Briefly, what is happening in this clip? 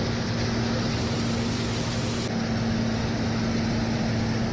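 John Deere combine harvesting standing corn, heard close up at the corn header: engine and header running steadily with a low hum over a dense mechanical hiss.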